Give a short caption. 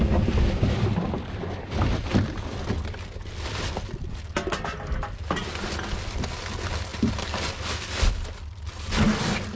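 Gloved hand rummaging through rubbish in a plastic wheelie bin: plastic wrappers, cardboard packaging and bags crinkling and rustling in bursts with short pauses, over a steady low rumble.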